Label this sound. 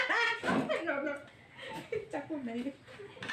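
plastic bottle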